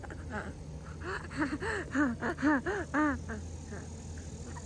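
A young child giggling: a quick run of short, bouncing laugh syllables that starts about a second in and lasts a couple of seconds.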